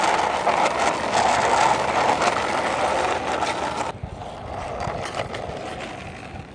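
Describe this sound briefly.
Plastic wheels of a toy truck rolling along a rough painted concrete wall top, a steady gritty rolling rumble.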